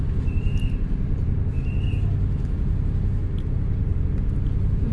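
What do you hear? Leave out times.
Houseboat engine running under way, a steady low drone.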